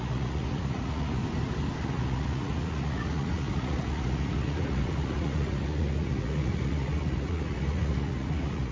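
Fire ladder truck's diesel engine idling with a steady low rumble.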